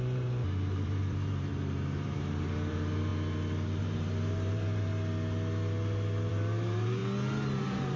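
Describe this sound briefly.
Yamaha VK 540 snowmobile's two-stroke engine running under way.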